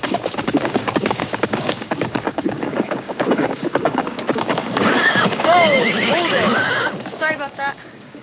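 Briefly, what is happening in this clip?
Several horses galloping on packed dirt, a dense clatter of hoofbeats.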